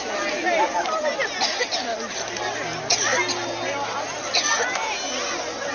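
Many young children talking and calling out at once, an overlapping babble of small voices, with a few brief sharp noises standing out above it.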